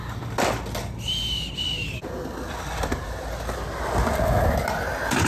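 Skateboard wheels rolling on concrete, with sharp clacks of the board hitting the ground about half a second in and twice close together near the end. A brief high whistle-like tone sounds about a second in.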